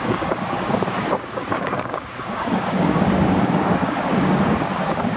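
Boeing 929 Jetfoil's Allison gas turbines and waterjets running as the ferry moves close by, a steady jet-like noise mixed with rushing spray, with wind buffeting the microphone. The noise dips briefly about one and a half seconds in, then grows louder.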